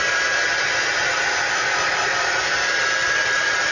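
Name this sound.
hair dryer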